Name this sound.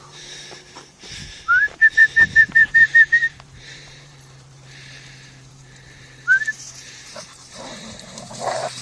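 dog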